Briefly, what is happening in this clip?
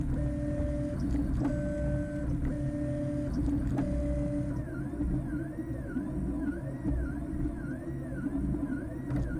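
A 3D printer's stepper motors whining as the print head moves.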